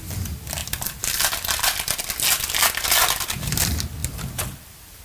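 Foil wrapper of a Prizm football card pack being torn open and crinkled in the hands, a dense crackling that stops near the end.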